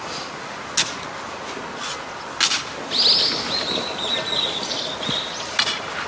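Three sharp knocks, spaced a second or more apart. Between the second and third, a bird sings a high, warbling call lasting about two and a half seconds.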